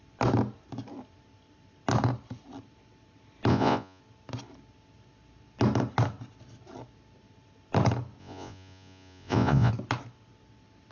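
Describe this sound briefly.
A plastic highlighter tossed in flips and landing on a hard surface, over and over.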